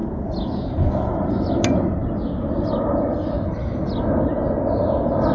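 Sihuadon (XHDATA) D-808 shortwave receiver hissing steadily through its speaker in single-sideband mode on an empty channel: band noise with no signal. Small birds chirp repeatedly over it, and there is a single click about one and a half seconds in.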